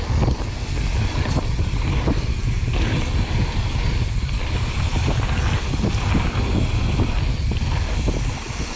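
A YT Jeffsy mountain bike descending a trail: wind buffeting the microphone over the rolling of the tyres, with frequent small knocks and rattles from the bike over bumps.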